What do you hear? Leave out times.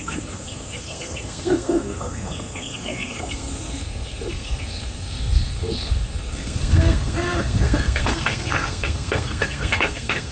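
Chickens.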